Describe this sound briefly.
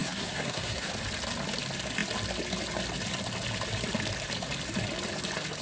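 Fountain water splashing steadily into a stone basin.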